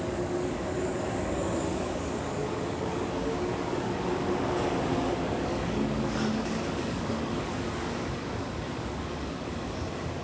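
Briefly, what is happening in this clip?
JR 117 series electric multiple unit pulling out and accelerating past, with the rumble of wheels on the rails.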